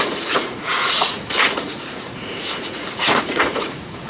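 Pages of a paperback picture book being turned and pressed flat by hand: several short papery swishes and rustles, the sharpest about one and a half seconds in.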